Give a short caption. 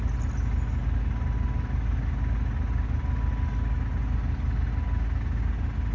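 Steady low engine rumble, like a motor idling.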